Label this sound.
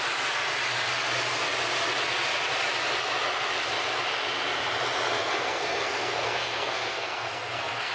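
airliner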